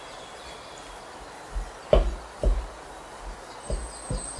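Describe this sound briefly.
A wooden spoon knocking and clinking against a glass mixing bowl while stirring dry almond flour.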